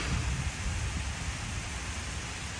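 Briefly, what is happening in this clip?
Ryko Pulse touch-free car wash gantry spraying presoak and foam over a car.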